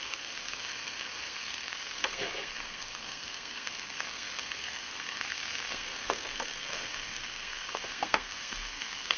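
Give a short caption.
Vegetables sizzling on a hot propane flat-top griddle: a steady frying hiss from broccoli, cauliflower rice, greens and onions, with a few light sharp clicks scattered through it.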